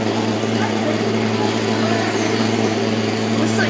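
Steady drone of a mosquito fogging machine spraying against dengue mosquitoes, an even engine hum.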